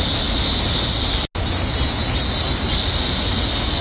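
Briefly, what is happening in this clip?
Chorus of insects shrilling.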